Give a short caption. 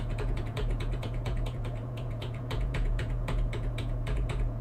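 Computer keyboard being typed on.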